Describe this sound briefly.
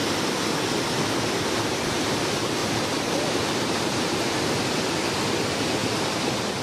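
Small river cascading over large boulders.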